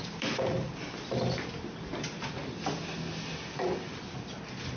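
Two plastic-seated chairs with metal legs being moved and set down on a hard classroom floor: a series of separate knocks and clatters, the loudest about half a second in and another near four seconds.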